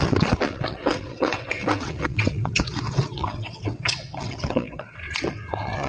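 Close-miked chewing of a mouthful of rice and raw vegetable, with irregular wet crunches, clicks and smacks.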